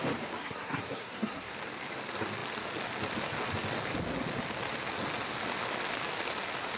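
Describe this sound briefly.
Heavy rain falling steadily, a continuous hiss of drops.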